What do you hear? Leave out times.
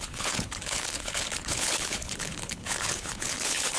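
Plastic parcel packaging crinkling and rustling as it is handled and unwrapped by hand, with a continual run of irregular crackles.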